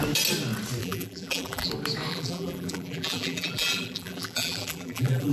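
Cutlery clinking and scraping against plates and a glass baking dish: a handful of sharp, separate clinks, the loudest about three and a half seconds in.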